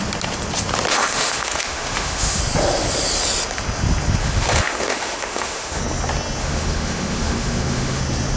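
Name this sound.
spray can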